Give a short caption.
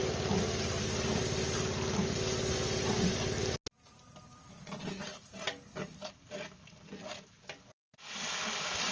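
Sliced onions frying in hot oil in a large aluminium deg, sizzling with a steady hiss as a long ladle stirs them, over a steady low hum.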